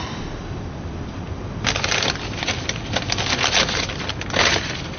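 Paper letter rustling and crinkling as its sheets are unfolded and handled, in irregular crackles starting about two seconds in.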